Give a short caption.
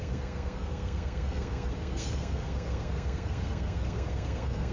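City street traffic: a steady low rumble of engines.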